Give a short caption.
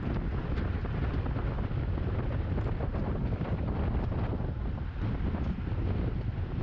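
Loud, steady wind noise rushing over the microphone of a camera on a racing bicycle riding at speed in a bunch.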